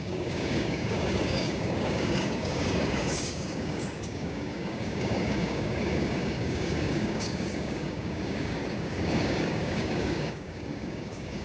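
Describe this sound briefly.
Freight train of open hopper wagons rolling past close by: a loud, steady rumble and clatter of steel wheels on the rails, with brief high-pitched wheel screeches a few times.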